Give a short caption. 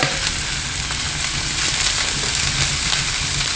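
Food sizzling in a frying pan as it is stirred, with a few light knocks from the utensil.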